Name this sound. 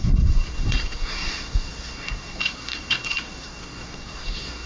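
x-ray machine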